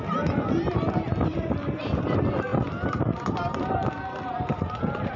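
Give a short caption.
A crowd of voices shouts and cheers as the race starts.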